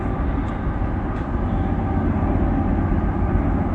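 Steady low rumble of a passed auto-rack freight train heard from a distance as it moves away down the line.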